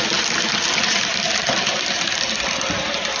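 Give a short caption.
N-scale model train running on the layout: the steady mechanical whirr of a Minitrix class 18.6 steam locomotive without a sound module and the rattle of wheels on the rails, growing slowly fainter.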